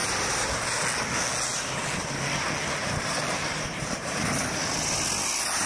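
Four chakri ground-spinner firecrackers spinning at once, giving a loud, steady hissing rush.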